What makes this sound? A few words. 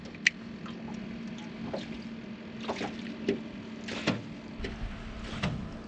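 boat handling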